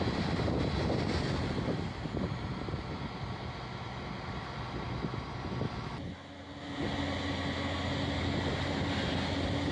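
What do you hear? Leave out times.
Hitachi excavator's diesel engine running steadily.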